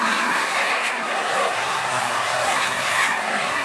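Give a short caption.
V8 jet sprint boat engine running hard at high revs, its note stepping up and down as the throttle is worked through the turns, over a dense rushing noise.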